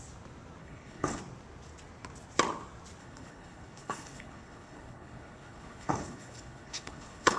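Tennis ball being struck with rackets and bouncing on a hard court during groundstroke drills: about five sharp pops, mostly in pairs about a second and a half apart, the loudest about two and a half seconds in and near the end.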